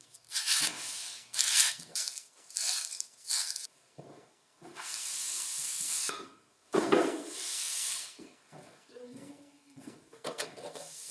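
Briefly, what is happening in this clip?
Repeated scrubbing strokes of a wire fitting brush cleaning copper pipe.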